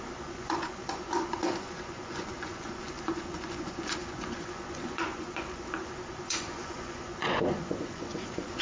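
Light metal clicks and taps of a Torx screwdriver driving small screws into a GM cruise control vacuum servo actuator and its metal bracket, with a louder knock about three-quarters of the way through.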